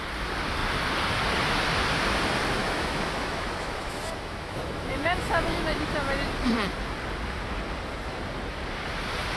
Rottingdean, The City of Brighton and Hove, Royaume-Uni - BINAURAL Sea on the Undercliff Walk
BINAURAL RECORDING (have to listen with headphones!!)
Cycling and skating along the sea, beside cliffs!
Brighton, The City of Brighton and Hove, UK, 9 August 2013, 16:33